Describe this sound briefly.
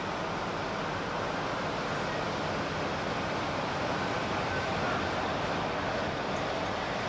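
BR Class 45 'Peak' diesel locomotive's Sulzer engine running as it hauls a train past at low speed, with a steady noisy rumble throughout.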